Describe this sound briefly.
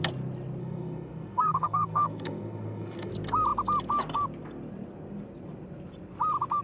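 Zebra dove (perkutut) cooing.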